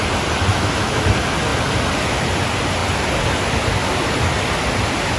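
Fast-flowing mountain river rushing: a steady, even hiss of water.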